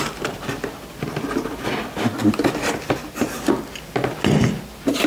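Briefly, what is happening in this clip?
Cardboard shipping box being opened and unpacked by hand.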